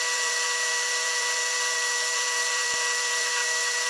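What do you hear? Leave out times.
Milling machine spindle running fast with a small ground internal thread mill cutting a thread: a steady whine made of several held tones over a hiss, unchanging throughout.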